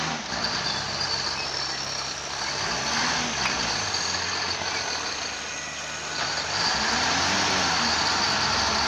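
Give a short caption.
Heavy diesel engine of a loaded log truck working hard, its pitch rising and falling as it revs under load.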